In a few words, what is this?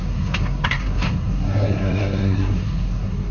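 handling noise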